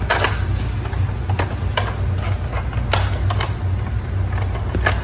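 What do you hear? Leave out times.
Plastic toys being handled, giving scattered light clicks and taps at irregular moments, about eight in all, over a low steady hum.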